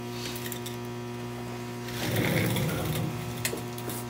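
Steady electrical hum with a buzz of evenly spaced overtones, with a short muffled noise in the middle.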